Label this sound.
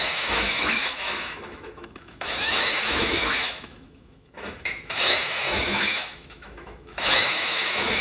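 power drill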